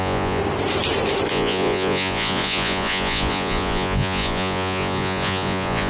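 Sandpaper rubbed by hand over a small sengon-wood slingshot fork: quick, irregular scratchy strokes that start about half a second in.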